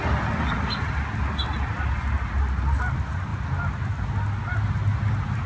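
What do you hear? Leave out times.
Waterfowl calling with scattered short calls over a steady low rumble.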